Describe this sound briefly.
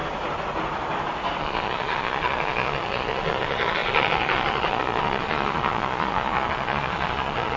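Hunslet 0-6-0 tank engine No. 3781, a steam locomotive, working hard with its train. Its exhaust grows steadily louder as it approaches.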